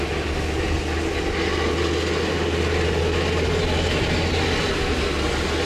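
Steady low rumble of armoured tracked vehicles' engines running, under a constant low hum; it grows a little louder partway through.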